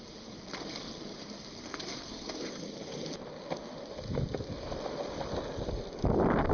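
Longboard wheels rolling over rough asphalt, a steady low rumble, with wind buffeting the microphone and a strong gust of wind noise near the end.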